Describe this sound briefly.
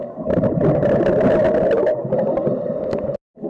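A diver breathing through a scuba regulator underwater.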